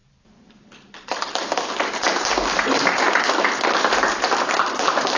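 Audience applauding a finished talk: clapping begins about half a second in, swells within half a second and holds steady and loud.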